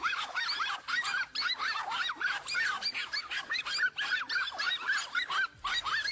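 Many animals calling at once: rapid, high, overlapping yelping calls, several a second, with a brief break about five and a half seconds in.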